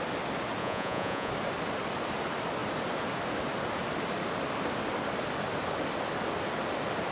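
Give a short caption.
Small waterfall: stream water cascading over low rock ledges into pools, a steady rushing of white water.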